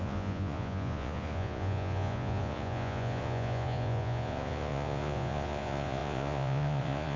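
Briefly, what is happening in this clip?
Super stock pulling tractor running at high revs under heavy load.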